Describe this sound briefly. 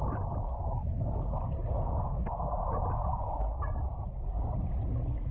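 Loud, muffled rush and gurgle of churned water and bubbles, heard through a camera microphone held underwater in a swimming pool, as a swimmer kicks with short swim fins.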